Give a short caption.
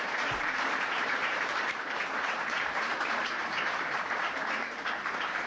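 Audience applauding.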